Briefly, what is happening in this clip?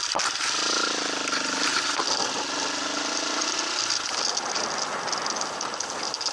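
Off-road motorcycle engine running at low revs.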